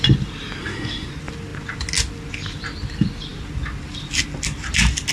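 A knife cutting florets off a raw cauliflower head: faint, scattered crisp snaps and clicks, the loudest about four and a half seconds in.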